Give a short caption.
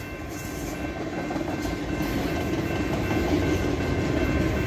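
Freight cars of a long manifest train (autoracks, a tank car, boxcars) rolling past on steel rail, with the steady noise of wheels on track.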